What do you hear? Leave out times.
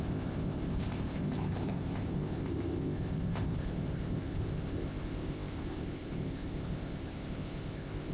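Scania N230UD double-decker bus under way, heard from the upper deck: its diesel engine and drivetrain drone steadily, with frequent small rattles from the interior fittings.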